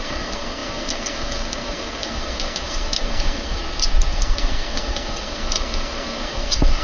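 Light, irregular clicking of a computer mouse and keys, a couple of dozen clicks, as the points of a polygonal lasso selection are placed. A faint steady high whine and low hum sit underneath; the whine stops about six and a half seconds in.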